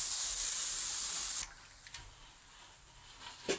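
Besan-and-curd batter pouring into hot oil tempering in an aluminium kadhai, hissing and sizzling loudly. The sizzle cuts off abruptly a little under one and a half seconds in. It is followed by quiet and one light knock near the end.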